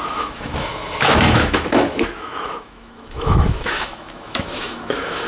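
A door being pushed open: a loud scraping knock about a second in, then a dull thump about two seconds later.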